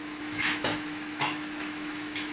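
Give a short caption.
Spice containers and their lids being picked up and handled beside the stove: about ten light clicks and knocks, scattered irregularly, over a steady low hum.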